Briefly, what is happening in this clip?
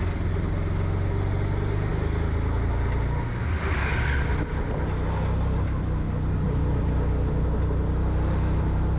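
Auto-rickshaw (tuk-tuk) engine running as it drives, heard from inside the open passenger cab. The low drone shifts in pitch a few times.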